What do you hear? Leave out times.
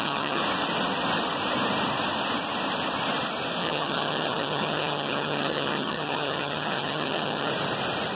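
Roar of a flood-swollen stream after heavy rain, with water rushing through and over submerged culverts and cascading in a steady, dense roar.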